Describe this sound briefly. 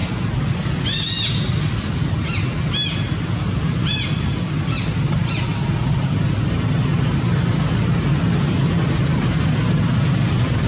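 Outdoor ambience: a steady low rumble of distant road traffic under scattered high chirping calls.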